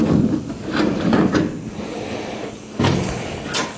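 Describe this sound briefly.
Pneumatic cutting tool running in stop-start bursts as it cuts through the sheet-steel rear wheelhouse and quarter panel, with a hiss of air.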